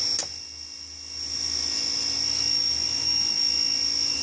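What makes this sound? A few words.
motor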